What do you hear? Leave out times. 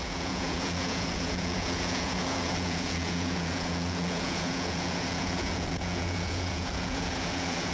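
Airbus A400M Atlas's four turboprop engines running with their eight-bladed propellers turning as the aircraft taxis, a steady deep drone with a low hum.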